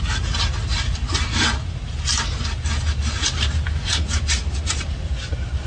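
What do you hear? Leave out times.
Cloth rag wiping old gear oil from the inside of an open truck rear differential housing: soft, irregular rubbing strokes over a low steady hum.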